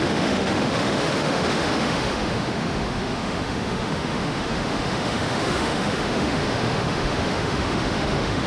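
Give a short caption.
Small ocean waves lapping up the sand and between rocks at the water's edge.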